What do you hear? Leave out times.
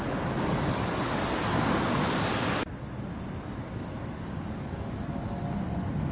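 Outdoor traffic noise beside tram tracks.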